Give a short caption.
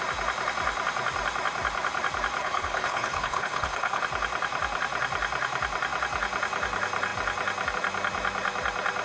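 Portable 12 V high-pressure PCP air compressor pumping air into a small gas cylinder: a steady, fast pulsing of the piston under a constant whine as the pressure climbs toward 20 MPa and beyond.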